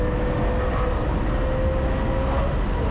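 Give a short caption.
BMW E92 M3's S65 V8 running under a light load, heard from inside the cabin together with steady tyre and road noise. Its note rises slowly in pitch.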